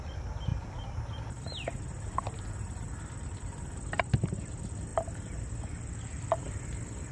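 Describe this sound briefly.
Outdoor ambience.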